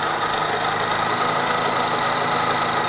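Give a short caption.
Magimix Cook Expert food processor motor running with a steady whine, its Spirelli cutter slicing a carrot pushed down the feed tube into tagliatelle-style ribbons.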